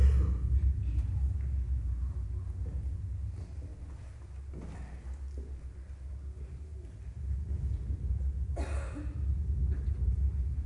waiting for the second act
theater in the city, between the first and second act of Hedda Gabler, Ibsen
MAR, Italia